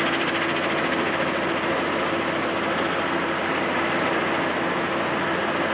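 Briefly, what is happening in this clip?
Mobile stone crushing and screening plant running: a steady, loud mechanical din of diesel engines, conveyors and vibrating screens.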